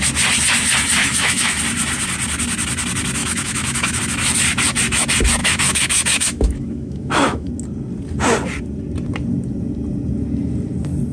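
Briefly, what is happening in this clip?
Hand sanding of a horse's hoof wall with a sanding pad.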